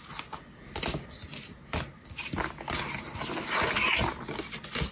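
Paper trading cards being slid one at a time off the front of a small stack held in the hand: about five short, sharp card snaps roughly a second apart, with soft paper rustling between them.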